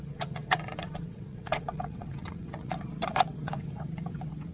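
A handful of light, scattered clicks and taps as fingers handle the wire center cap lock against the wheel's center cap and lug nuts, over a steady low hum.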